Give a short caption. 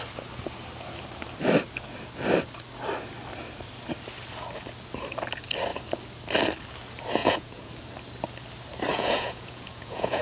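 Eating sounds: thick udon noodles slurped from a bowl with chopsticks and chewed, in a string of short loud slurps and sniffs, with a few light chopstick clicks between them.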